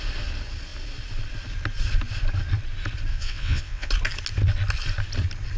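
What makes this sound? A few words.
snowboard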